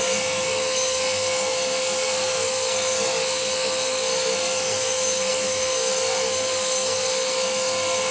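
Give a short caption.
Vacuum cleaner running at a steady pitch, its hose nozzle drawn along the rear vents of a PlayStation 3 Super Slim to suck dust out of them.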